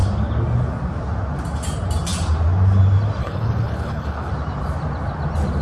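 Metal strap hardware clicking and rattling a few times, mostly between about one and a half and two and a half seconds in, as a pallet jack is strapped to the cargo-wall track of a box truck. Under it runs a steady low rumble.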